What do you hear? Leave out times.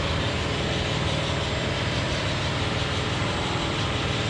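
Heavy truck's diesel engine running steadily at an even pitch and loudness, with no revving up or down.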